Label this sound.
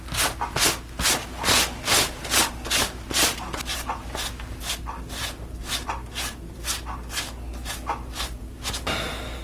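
lint roller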